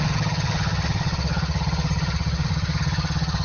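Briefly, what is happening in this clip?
Motorcycle engine running just after a cold start.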